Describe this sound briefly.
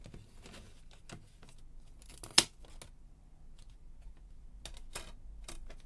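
Hands handling a plastic CD jewel case and its paper booklet.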